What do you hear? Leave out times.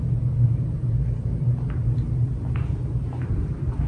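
Steady low rumble of room tone.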